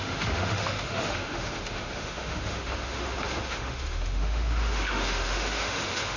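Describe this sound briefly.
Heavy diesel earthmoving machinery running steadily under a continuous crackle and clatter of stones being moved.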